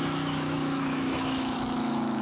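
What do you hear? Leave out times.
1968 GMC pickup's engine held at high revs during a burnout, with the rear tyres spinning and smoking.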